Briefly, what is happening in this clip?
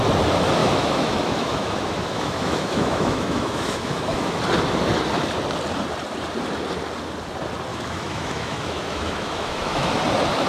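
Sea waves washing onto the shore, with wind on the microphone.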